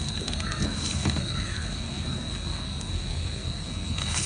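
A few faint clicks and knocks of hands working down in a car's engine bay, over a steady high-pitched whine and a low hum.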